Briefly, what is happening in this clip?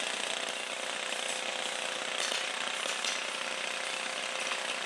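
Stock garden tractor's engine running at full throttle through open vertical exhaust stacks, working hard under load as it pulls a weighted sled.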